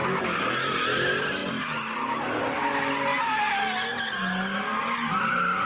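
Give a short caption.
Car doing donuts: tyres squealing and skidding continuously under wheelspin, with the engine revving and its pitch rising and falling.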